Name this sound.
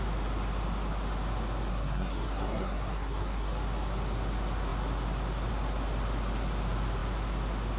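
table tennis ball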